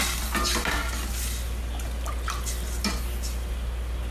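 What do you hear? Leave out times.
Metal ladle stirring soup in a stainless steel pot, knocking and clinking against the pot's side several times, over a steady low hum.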